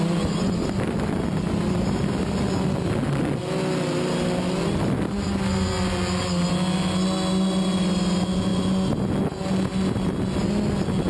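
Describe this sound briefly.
DJI Phantom quadcopter's motors and propellers whining steadily, heard up close from the GoPro mounted on the drone.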